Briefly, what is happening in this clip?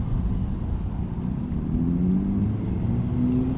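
A road vehicle's engine pulling away.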